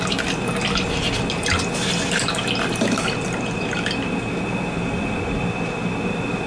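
Dashi stock dribbling and dripping from a tilted pot through a paper-towel-lined colander into a bowl, as the stock is strained. The drips fall irregularly for about four seconds and then die away.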